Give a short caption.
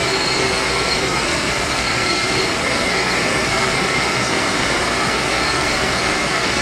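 Steady drone of running air-conditioning plant machinery: an even mechanical noise with a constant high whine over it.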